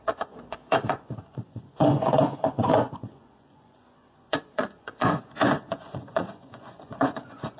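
Irregular clicks and knocks of a screwdriver and screws being worked back into the plastic liner of a refrigerator's freezer compartment, with hand-handling knocks and a short pause near the middle.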